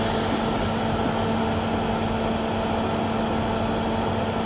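Steady room tone: a constant low electrical hum with hiss underneath, like a venue's ventilation or sound system.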